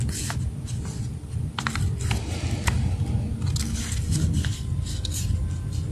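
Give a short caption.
Paper being folded by hand: short crinkles and rustles as the sheet is turned and creases are pressed in, coming in several brief clusters over a faint low room hum.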